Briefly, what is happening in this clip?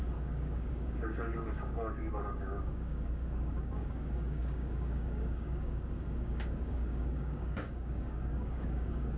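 Daegu Monorail Line 3 train running: a loud, steady, deep rumble.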